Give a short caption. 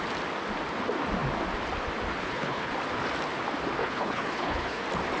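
Shallow rocky river riffle: water rushing steadily over rocks and around a kayak hull.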